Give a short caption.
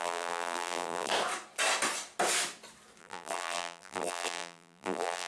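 Steel taping knife scraping over crack repair tape and joint compound on a plasterboard ceiling, pressing the tape in with repeated strokes.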